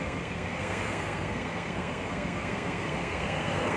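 Steady background noise with no distinct events, an even hiss of room tone.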